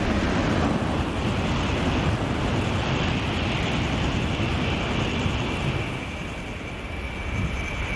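An N700A Shinkansen train running through the station at high speed without stopping: a loud, steady rush of wheels on rail and air. A steady high whine comes through in the second half.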